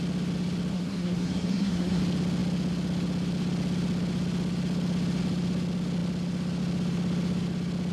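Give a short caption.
Single-engine float plane's engine and propeller droning steadily, heard from inside the cabin in flight.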